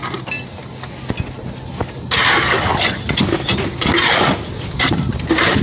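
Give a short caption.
Wet concrete with stone aggregate sliding into timber stair formwork.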